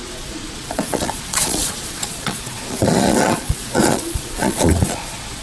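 Embroidery needle and thread being drawn through fabric stretched taut in a hoop: a series of faint, short scratchy rasps and small clicks, the longest about two and a half seconds in.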